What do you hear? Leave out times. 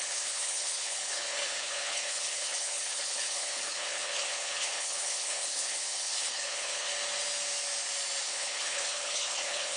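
Bosch GWS 7-115 angle grinder, clamped down as a bench grinder, running steadily with a whining motor while a rusty steel piece is pressed against its grinding disc again and again.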